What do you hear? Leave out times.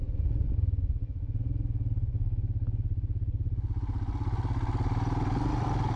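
Motorcycle engine running steadily at low trail speed, a constant low rumble, with scattered clicks and knocks as the bike rides over a rough, stony dirt track.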